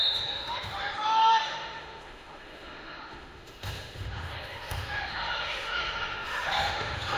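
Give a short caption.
Volleyball rally in an echoing gymnasium: thuds of the ball being struck and calls from players and spectators.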